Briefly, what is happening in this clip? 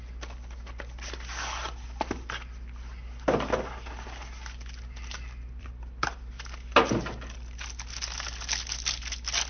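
A Panini Gold Standard trading card box being torn open and the clear plastic wrap on a card pack crinkled and pulled apart by hand.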